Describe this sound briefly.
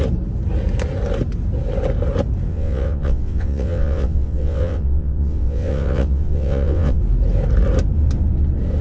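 A paddle brush dragged again and again through thick, dry, kinky natural hair to detangle it: a rhythmic scratchy brushing, stroke after stroke, over a low steady hum.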